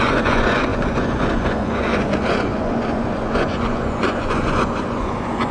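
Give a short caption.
Handheld butane micro torch burning with a steady hissing flame while it shrinks adhesive-lined heat-shrink tubing over crimped wire splices.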